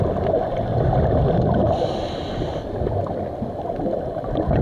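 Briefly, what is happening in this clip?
Muffled water noise as heard through an underwater camera housing.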